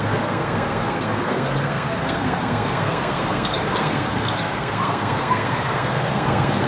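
Urban garden ambience: a steady low background rumble, with faint, high, short bird chirps scattered through from a second or two in.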